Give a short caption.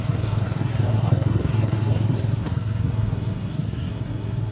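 A steady low motor-like rumble, with a few faint clicks scattered through it.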